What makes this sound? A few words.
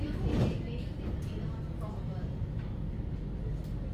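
train doors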